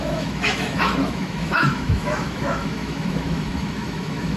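Rottweiler and Staffordshire terrier puppies play-fighting, giving a handful of short, high yips and barks in the first few seconds, then going quieter.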